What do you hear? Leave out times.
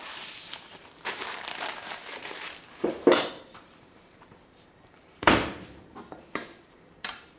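Metal cooking utensils clanging against a teppanyaki griddle: about five sharp, ringing clangs spread out.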